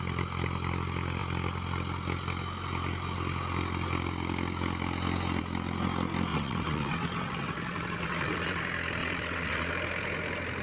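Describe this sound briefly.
Mahindra Arjun Ultra 555 DI tractor's four-cylinder diesel engine running steadily under load while pulling a rotary tiller through dry soil.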